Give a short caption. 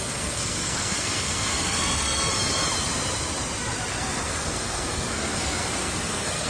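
Roller coaster train rolling past on its steel track.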